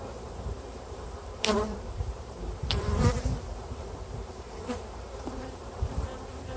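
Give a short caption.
Honeybees buzzing in flight around an open hive box while a colony is being put into it, the buzz rising and falling as bees pass near. Low rumbling swells come and go.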